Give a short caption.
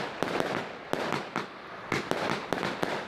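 Powerbox consumer firework battery (cake) firing: a rapid string of launch thumps and aerial bursts with hiss and crackle between them.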